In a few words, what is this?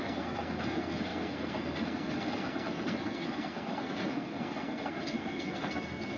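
train horn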